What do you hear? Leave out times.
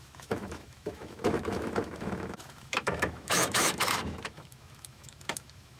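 Cordless drill/driver driving in the tow mirror's mounting bolts, run in several short bursts, with rattling of the mirror and door parts between them.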